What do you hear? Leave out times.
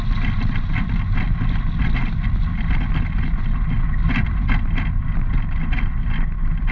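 ATV engine running steadily at cruising speed on a gravel road.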